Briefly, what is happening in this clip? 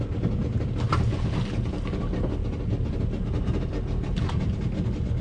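Small boat engine running steadily at a low, even hum, with a few short knocks over it.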